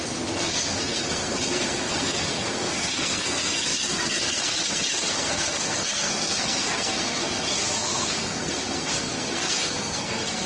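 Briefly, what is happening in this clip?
Passenger coaches of an intercity train rolling past, with a steady rumble and wheels clacking over the rail joints now and then.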